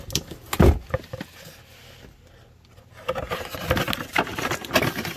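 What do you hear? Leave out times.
Cardboard boxes being handled on a table: scattered taps, scrapes and rustles.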